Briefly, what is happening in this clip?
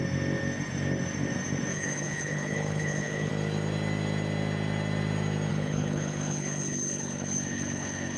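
EGO 24-inch battery-powered snowblower running through heavy, wet snow: a steady high electric whine over a low motor drone.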